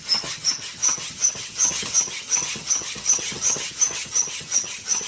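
Manual hand air pump worked rapidly to inflate an inflatable, about three strokes a second. Each stroke gives a rush of air and a short squeak.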